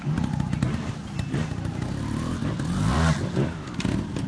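Two-stroke engine of a TRS 300 trials motorcycle revving up and down in short throttle blips as it climbs through a rocky section, with the loudest rev about three seconds in.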